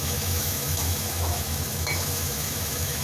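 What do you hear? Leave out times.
Pointed gourds sizzling in hot oily masala in a metal kadai while a metal spatula stirs them, with a few sharp taps of the spatula against the pan. A steady low hum runs underneath.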